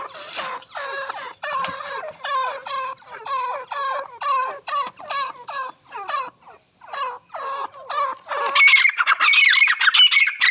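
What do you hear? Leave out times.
Grey francolins (teetar) calling: quick runs of short notes.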